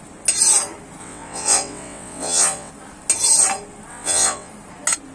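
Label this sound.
spatula and pan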